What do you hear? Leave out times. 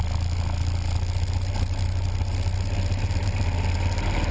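Motorcycle engine running steadily at road speed, heard from a camera mounted on the bike.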